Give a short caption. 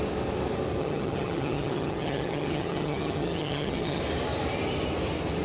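Steady low rumbling background noise of a large store interior, with no distinct events and an even level throughout.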